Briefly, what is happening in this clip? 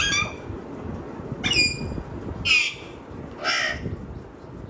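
Parrot squawking.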